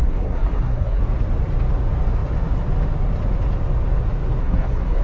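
Steady low rumble inside the cab of a Kenworth T680 semi truck cruising at about 70 mph: engine drone mixed with tyre and wind noise, with no change in pace.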